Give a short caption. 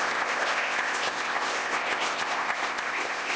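Audience applauding, with dense, steady clapping.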